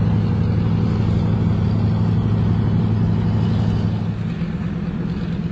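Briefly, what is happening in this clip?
Twin Pratt & Whitney R-1830 radial engines of a Douglas C-47 Dakota running at low power while taxiing: a loud, steady, low drone.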